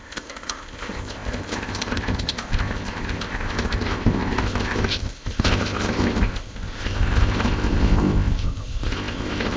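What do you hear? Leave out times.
Mountain bike riding fast down a dirt jump line: wind rushing over the microphone and tyres rolling on packed dirt, the noise dropping away briefly several times.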